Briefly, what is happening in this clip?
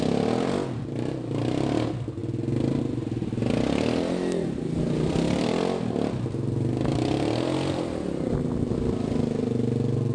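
Suzuki LTZ250 quad's single-cylinder four-stroke engine revving up and down again and again as the quad drifts in circles on snow.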